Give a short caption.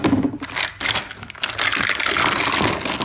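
Crinkling, crackling plastic packaging as a toy set is opened, with sharp clicks of hard plastic pieces among it.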